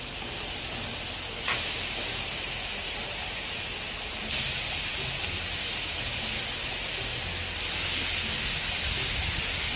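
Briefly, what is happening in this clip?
Turkey bacon strips sizzling as they are laid one by one onto a hot Blackstone 22-inch steel flat-top griddle.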